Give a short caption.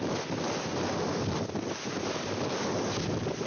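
Center-console boat running fast through chop: wind buffeting the microphone and spray hissing and crashing along the hull.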